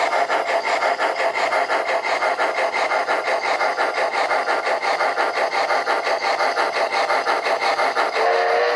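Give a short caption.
MTH Premier O-gauge Climax geared steam locomotive's sound system playing a fast, even steam chuff as the model runs.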